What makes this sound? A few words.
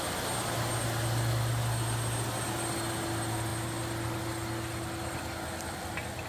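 tractor engine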